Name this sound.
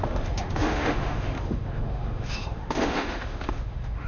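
ice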